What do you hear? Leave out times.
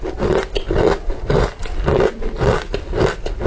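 Close-up crunching and chewing of a crumbly green powder-coated sweet block.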